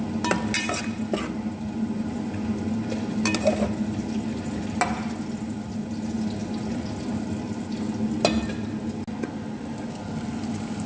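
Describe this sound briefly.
Metal spoon stirring and scraping sauce and onions in a hot pan, with steady sizzling and scattered clinks of the utensil against the pan.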